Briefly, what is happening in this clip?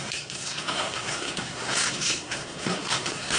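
Craft knife blade drawn through thick high-density upholstery foam: irregular scratchy rasps with a few sharp clicks as the blade drags and snags in the foam.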